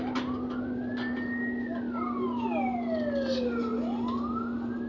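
Ambulance siren wailing, heard from inside a trolleybus: the pitch rises slowly, falls over about two seconds, then rises again near the end. A steady low hum runs underneath.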